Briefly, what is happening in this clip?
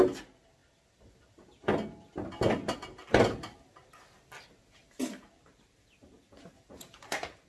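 Plastic hood of a John Deere lawn tractor being handled and fitted onto the frame: bursts of clunks, knocks and rattling clatter with short pauses between them.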